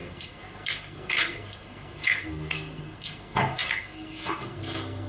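Hand-twisted salt grinder grinding salt: a short, crisp crunching rasp with each twist of the mill, about twice a second.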